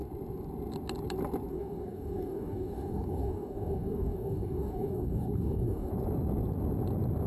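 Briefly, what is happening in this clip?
Steady rumble of wind and road noise on a bicycle-mounted action camera riding along a street, with light rattles.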